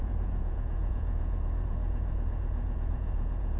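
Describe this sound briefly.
A cruise boat's engine running steadily, a loud low drone heard from inside the passenger cabin.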